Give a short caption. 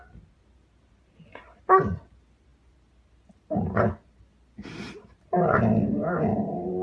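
Golden retriever puppy barking and growling in spells.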